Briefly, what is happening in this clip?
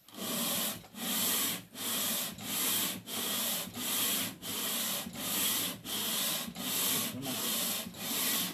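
Aluminium cylinder head of a Toyota 2TR engine being rubbed by hand back and forth, face-down on a flat surface, to lap its deck flat.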